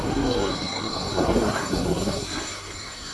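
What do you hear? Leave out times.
Electric motor and propeller of an ArtTech 1700mm Pilatus PC-6 Turbo Porter radio-controlled model plane, whining with a pitch that rises and falls as the throttle changes.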